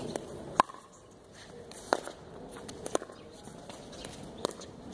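Pickleball paddles hitting a hard plastic ball back and forth in a rally: four sharp pops about one to one and a half seconds apart, with a few fainter taps between.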